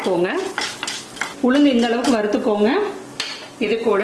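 Wooden spoon stirring and scraping dal across an iron kadai, each stroke giving a wavering, squeaky scrape over a light sizzle of the lentils roasting in oil. The dal is being roasted to light brown.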